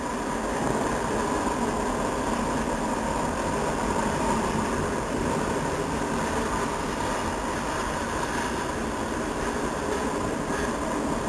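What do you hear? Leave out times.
Freight cars of a passing train rolling by, a steady noise of steel wheels on the rails without a break.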